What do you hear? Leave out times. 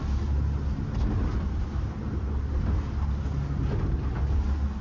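Small catamaran under way in a chop: a steady low motor drone mixed with wind buffeting the microphone, with water splashing against the hulls now and then.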